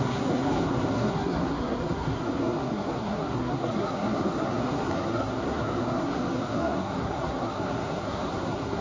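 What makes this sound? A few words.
boat engine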